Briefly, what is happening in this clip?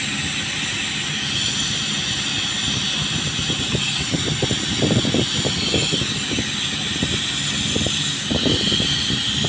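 Paint-spraying rig running on a pipeline coating job.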